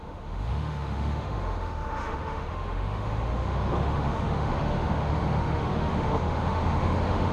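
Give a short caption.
Jeep engine idling.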